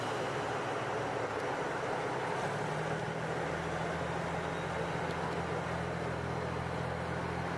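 JR Central KiHa 85 series diesel railcars' engines running with a steady drone and rumble as a train moves along the platform tracks. A deeper, stronger engine note comes in about three seconds in.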